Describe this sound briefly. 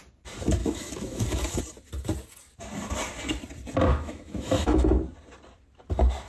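Cardboard packaging handled on a wooden bench: box flaps folded open, an inner box lifted and parts pulled from a molded pulp tray, with irregular rustling, scraping and knocks.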